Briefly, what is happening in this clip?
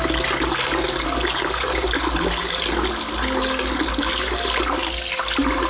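Tap water pouring into a glass bowl of soaking basmati rice in a stainless steel sink, splashing as a hand swirls and rubs the grains to rinse them.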